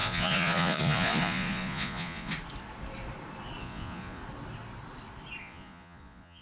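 A metal tool-chest drawer is pulled open on its slides, with a quick run of clicks and a sharp clack of tools shifting about half a second in. Faint chirps and a steady high tone follow, and the sound cuts off just before the end.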